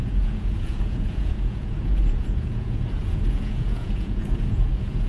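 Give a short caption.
Steady low rumble of a car driving in heavy rain, heard from inside the cabin: tyre and road noise on wet pavement, with a hiss of rain on the car.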